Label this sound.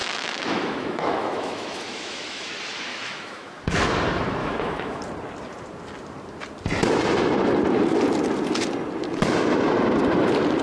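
fireworks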